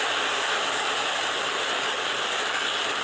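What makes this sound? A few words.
ambient noise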